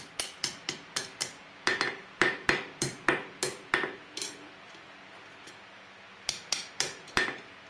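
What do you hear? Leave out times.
Hand hammer peening the rivet at the pivot of a pair of forged tongs on an anvil.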